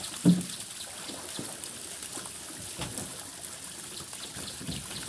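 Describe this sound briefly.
Water trickling and splashing.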